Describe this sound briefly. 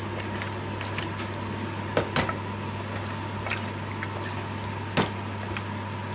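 A spoon knocking and scraping now and then against a metal pot as boal catfish and potatoes are stirred in curry sauce, over a faint sizzle. A steady low hum runs underneath throughout.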